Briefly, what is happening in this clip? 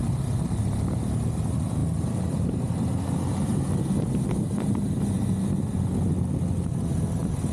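KTM 390 Adventure's single-cylinder engine running steadily on the move, under a heavy, steady rumble of wind on the microphone.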